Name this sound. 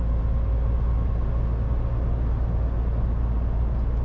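truck engine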